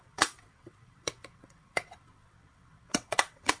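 Sharp clicks and knocks of hard plastic parts of a Tamiya Portable Pit storage box being handled: a loud click at the start, another about half a second later, a few scattered taps, then a quick run of several clicks near the end.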